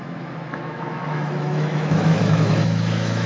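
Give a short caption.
Historic Grand Prix racing cars passing at speed one after another. Each engine note swells, and its pitch rises and falls as the car accelerates and changes gear.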